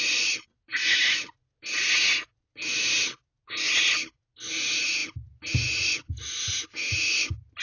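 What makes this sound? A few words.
barn owlet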